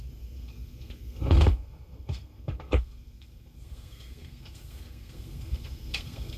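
Low rumble and surface noise from the silent groove between two jingles on a 16-inch transcription record turning at 33 rpm on a Gates CB-500 turntable. There is one loud thump about a second in, then a few smaller clicks.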